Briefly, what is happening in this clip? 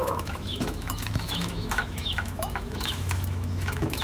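Outdoor rain: drops dripping and pattering in sharp ticks, with birds chirping in short notes.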